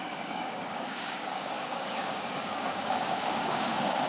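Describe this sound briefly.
A vehicle passing along the wet street.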